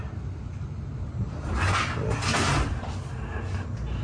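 A sliding glass door moving in its track: two short swishing scrapes, about two seconds in and again half a second later, over a steady low hum.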